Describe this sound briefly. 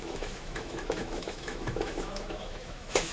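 Plastic clicks and knocks from handling an empty hand-crank plastic vegetable chopper.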